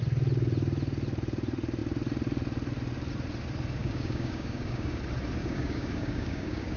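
Diesel engine of a Tata car-carrier truck running as the truck rolls slowly past, a low pulsing engine note that is loudest about half a second in and then holds steady.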